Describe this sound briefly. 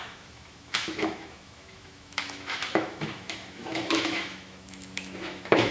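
Alligator clips being handled and snapped onto a resistor's leads and a multimeter test probe: a scattered string of short clicks and rustles of wire leads, over a faint steady hum.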